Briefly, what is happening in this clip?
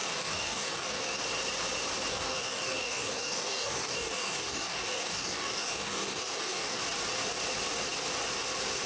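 Belt-driven threshing machine running steadily while threshing grain: a loud, even mechanical din with a steady high whine running through it.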